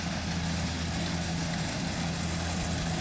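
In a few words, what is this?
combine harvester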